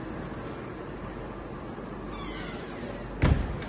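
An office door being shut. A short falling squeak comes about two and a half seconds in, then a loud thump as the door closes, over a steady room hum.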